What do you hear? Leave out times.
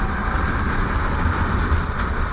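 Go-kart engine running at racing speed, recorded on board, its note rising and falling between corners over a loud, steady rush of noise.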